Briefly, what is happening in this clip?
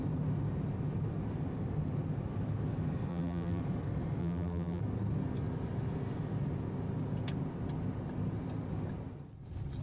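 Car driving at highway speed heard from inside the cabin.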